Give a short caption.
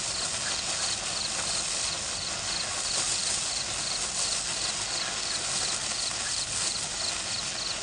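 A handheld neon sparkler burning with a steady fizzing crackle.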